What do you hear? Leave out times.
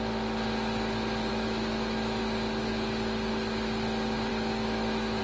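Steady electrical hum made of several constant tones over a faint hiss.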